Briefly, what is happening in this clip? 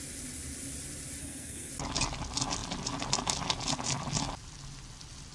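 Potato chunks simmering in liquid in a frying pan on a gas burner: a steady hiss.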